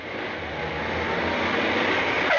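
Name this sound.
bicycle skid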